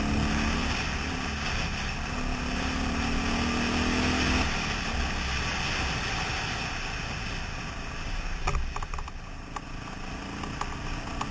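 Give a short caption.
KTM 530 dirt bike's single-cylinder four-stroke engine running under way, its note coming up in several stretches over a steady rush of wind and road noise, with scattered clicks.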